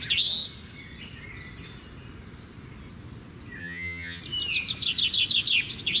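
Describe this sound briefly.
Songbirds singing.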